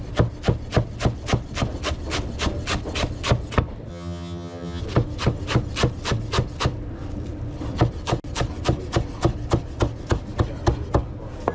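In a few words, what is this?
kitchen utensil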